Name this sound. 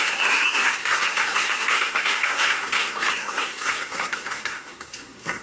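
applause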